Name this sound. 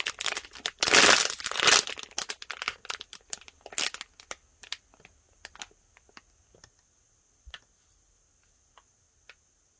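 plastic bag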